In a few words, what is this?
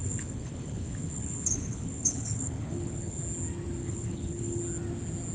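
insects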